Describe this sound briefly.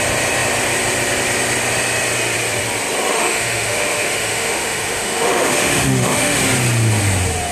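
Subaru Outback engine idling and being revved while Sea Foam engine cleaner burns off through the exhaust.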